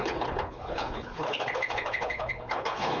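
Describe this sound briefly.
Clattering knocks and rattles of tools and sheet metal as a pickup truck's hood is unbolted from its hinges and lifted off.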